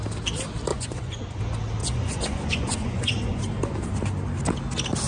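Tennis rally on a hard court: sharp pops of the ball struck by racquets and bouncing, the loudest about five seconds in, with scuffing of players' shoes over a steady low hum.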